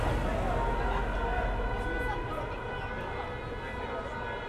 Lisbon, Marques Pombal, football final cup
Football_cup_final, Benfica, Lisbon, people, singing, yelling